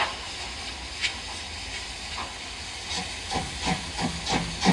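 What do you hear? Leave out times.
A steam locomotive approaching.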